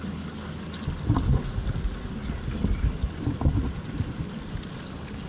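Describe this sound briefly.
Asian small-clawed otters eating raw fish: wet chewing and crunching with many sharp clicks.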